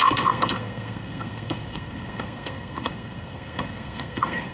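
Plastic Lego pieces clicking as the white ladder of a Lego 7208 fire truck is handled: a quick cluster of sharp clicks near the start, then a few single ticks.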